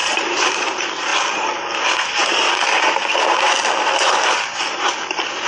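Close-up crunching and chewing of frozen shaved ice coated in matcha powder: a dense run of crackles with sharper cracks now and then, loudest around the middle.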